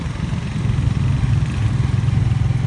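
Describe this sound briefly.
Motorcycle engine of a Philippine tricycle (motorcycle with sidecar) running steadily while riding along a street, heard from inside the sidecar, with road noise.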